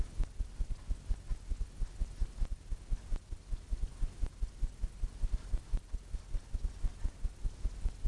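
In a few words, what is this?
paintbrush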